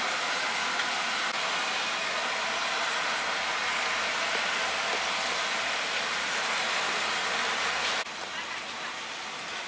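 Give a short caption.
Chicken pieces deep-frying in a large wok of hot oil.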